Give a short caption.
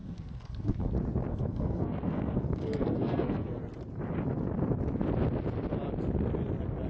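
Wind buffeting the camera microphone.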